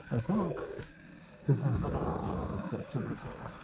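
A man's voice making low vocal sounds without clear words, in two short bursts: about half a second in and near the middle.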